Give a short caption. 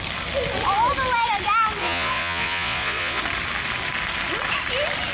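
Splash-pad fountain water running steadily.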